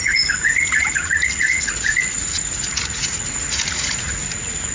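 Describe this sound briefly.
Swamp ambience: a steady high insect drone with a bird's short chirping phrases.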